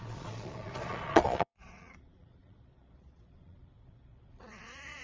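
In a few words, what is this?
cat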